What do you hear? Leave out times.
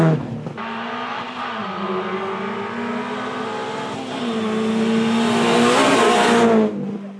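Rally car engines under hard acceleration. The pitch climbs through each gear and drops at each shift. The sound swells loud several times as cars come past and breaks off abruptly between passes.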